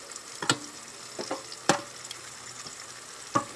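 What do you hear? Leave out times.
Pieces of floured carp fillet sizzling in a frying pan, a faint steady hiss, with scattered sharp clicks of a utensil in the pan.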